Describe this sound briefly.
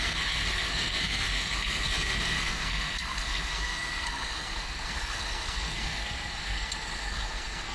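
Go-kart engine running hard, its pitch slowly rising and falling again several times as it speeds up and slows, over a steady low rumble.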